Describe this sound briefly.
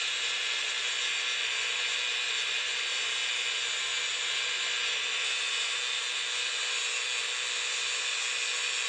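Angle grinder with a cut-off wheel cutting through the steel bars of an IBC tote cage, a steady high whine.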